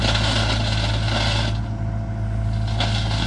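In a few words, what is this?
excavator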